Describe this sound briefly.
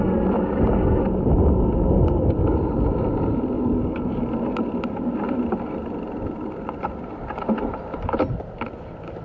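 Electric bike riding on pavement: a steady motor whine over wind rumble on the microphone.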